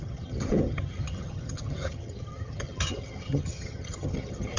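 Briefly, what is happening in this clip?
Light clinks and knocks of cutlery and dishes.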